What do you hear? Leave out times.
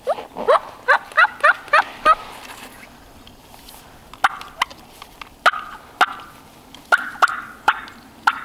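Turkey yelping: a run of about seven loud rising yelps, a few sharp clucks, a short softer run.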